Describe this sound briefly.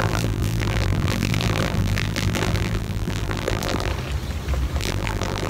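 Deflated Berghaus Air4 air tent's fabric rustling and crinkling in short irregular bursts as it is rolled up on the grass, over a low steady rumble.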